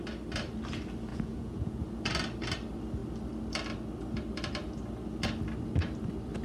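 Silicone spatula stirring shrimp in a skillet: scattered soft scrapes and taps against the pan, with two sharper knocks about five and a half seconds in.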